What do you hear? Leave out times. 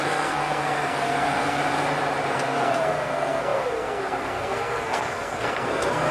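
John Deere 8400 tractor engine working under load while it pushes chopped grass across a silage clamp.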